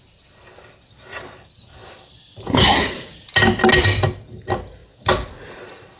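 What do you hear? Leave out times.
Bursts of metallic clanking and ringing, about six clusters with pauses between, as a freed-up Lister three-cylinder diesel engine is turned over, its crank, rockers and push rods moving again after being seized.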